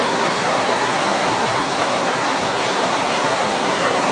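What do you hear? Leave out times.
Mountain stream running high, rushing white over boulders and small cascades: a steady, unbroken rush of water.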